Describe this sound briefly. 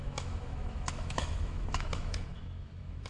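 Paintball markers firing in scattered single shots and quick pairs, about a dozen sharp pops over a steady low rumble.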